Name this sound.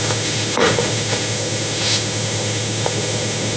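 bearing cap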